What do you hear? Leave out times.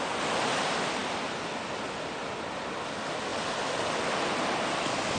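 Ocean surf breaking and washing up the beach: a steady rush that swells and eases as the waves come in.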